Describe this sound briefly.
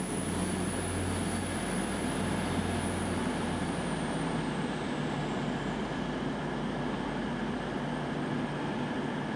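Class 175 diesel multiple unit running past along the platform.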